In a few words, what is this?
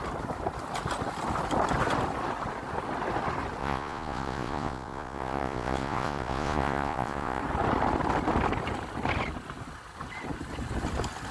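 motorbike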